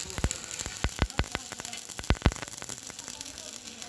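Electric arc welding on a steel tractor plow part: a steady hiss and crackle from the arc, with several sharp pops in the first two and a half seconds.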